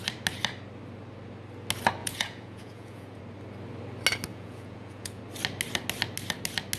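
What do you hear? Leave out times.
A hardened steel burnisher stroked hard against a steel cabinet scraper to turn the scraping burr.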